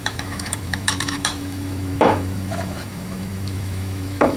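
Cast-iron compound rest of a South Bend 9-inch lathe being picked up and handled: a run of light metallic clicks and taps, one sharper clack about two seconds in, and a few more knocks near the end. A faint steady hum lies underneath.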